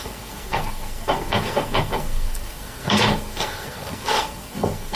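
Lathe chuck being turned by hand, with a scatter of light metal clicks and scrapes. A steady hum starts suddenly near the end.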